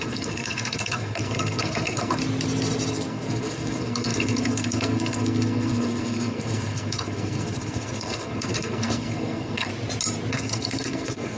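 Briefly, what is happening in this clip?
Hand work on small parts and tools: light clinks and clatter.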